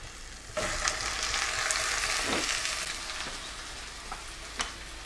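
Stuffed cabbage rolls set into hot olive oil in a frying pan, the oil starting to sizzle suddenly about a second in and going on steadily, easing a little toward the end. A single click near the end.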